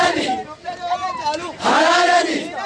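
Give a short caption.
A crowd of men chanting in unison.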